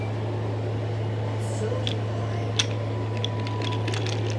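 Wooden toy train trucks rolling along wooden track, their wheels clicking at the track joints: scattered clicks from about two seconds in, closer together near the end, over a steady low hum. A short high whistle tone sounds right at the start.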